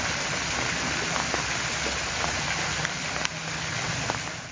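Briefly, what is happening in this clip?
Steady rushing splash of a thin cascade of water falling from a stone grotto arch into a pool.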